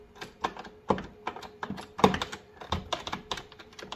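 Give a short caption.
Irregular small metallic clicks and rattles of a key being wiggled left and right in a door cylinder lock, with a few louder knocks, as the new cylinder is worked back into the lock body until the key finds the position that lets it slide home.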